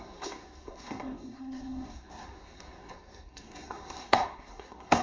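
A few light knocks and clicks, the two near the end the loudest, with a brief low steady hum about half a second in.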